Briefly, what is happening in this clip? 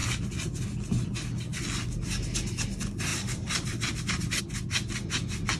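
Stiff-bristled paintbrush scrubbing quickly back and forth over a painted pumpkin cut-out, blending wet paint colours together.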